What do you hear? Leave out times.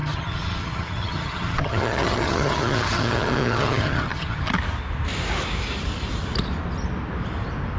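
BMX bike tyres rolling over a concrete skatepark.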